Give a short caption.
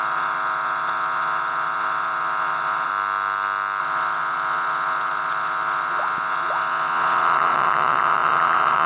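FM radio broadcast received on 93.7 MHz carrying a steady buzz over hiss instead of programme audio, the station's sound fault.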